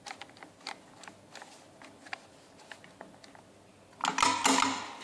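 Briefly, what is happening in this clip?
Clicks and knocks of buttons, switches and a cable pendant being handled at a welding positioner's control panel.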